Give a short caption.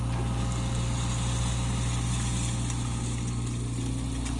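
SANY SY55C mini excavator's diesel engine running steadily under load as it digs wet mud, with a faint hydraulic whine at times and a few sharp knocks from the bucket and tracks.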